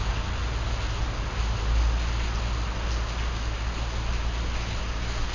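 Steady hiss with a strong low rumble underneath, the background noise of a home video camera's microphone, with a few faint ticks.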